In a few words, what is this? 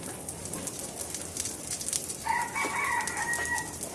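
rooster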